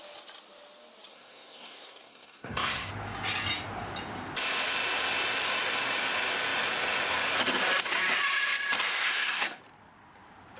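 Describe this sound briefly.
Makita XGT PB002G 40V cordless brushless band saw running and cutting into a bundle of loose tubes packed inside a metal pipe.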